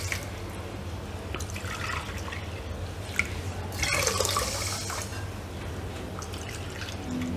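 Water poured from a steel vessel into a plastic measuring cup and from the cup onto sugar in a steel pot, splashing and trickling in several pours; the loudest pour comes about halfway through. Cupfuls of water are being measured into sugar to make sugar syrup.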